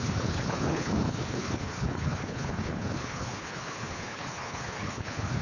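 Jantur Inaar waterfall: a loud, steady rush of water plunging onto rocks and through the rapids below, with wind rumbling on the microphone.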